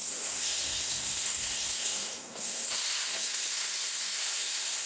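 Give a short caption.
Plasma cutter cutting 14-gauge sheet steel.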